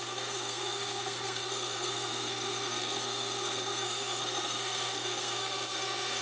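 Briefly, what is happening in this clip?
Small wet lapidary saw running steadily with a constant hum while an agate is pushed slowly through the blade.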